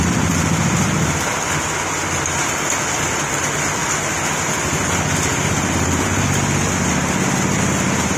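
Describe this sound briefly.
Steady rain hiss, with rain drumming on a tin shed roof and splashing onto a wet rooftop floor.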